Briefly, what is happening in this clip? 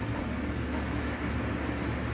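Steady low hum and faint hiss of room background noise, with no distinct events.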